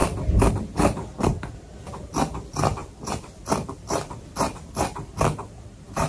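Fabric scissors cutting through unbleached raw cotton in a steady run of snips, about two to three a second.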